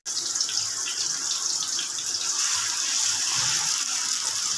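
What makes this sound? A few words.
frying onions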